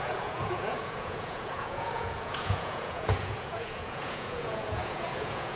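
Ice hockey game in a rink: steady background noise with distant voices, and two sharp knocks from the play about two and a half seconds in, the second the louder.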